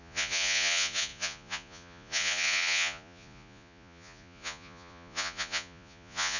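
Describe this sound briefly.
Plastic joints of a Playmates Legendary Black Lion (Voltron) action figure clicking as its legs are bent and repositioned by hand. The clicks come in short runs of rapid clicks with pauses between.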